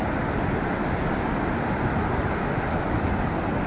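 Steady rush of ocean surf breaking along the beach.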